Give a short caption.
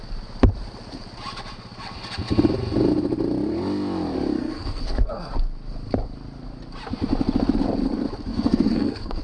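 Small single-cylinder Yamaha dual-sport motorcycle engine pulling along a rocky trail, revving up and down in bursts with quieter off-throttle stretches between.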